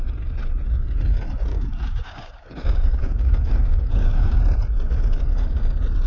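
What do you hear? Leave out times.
Suzuki Jimny driving on a rough dirt track, heard from inside the cabin: a steady low rumble of tyres on gravel with scraping and rattling.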